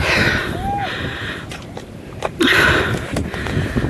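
Hard breathing of a winded hiker after a steep climb up soft sand, with a louder exhale about two and a half seconds in and a few soft clicks.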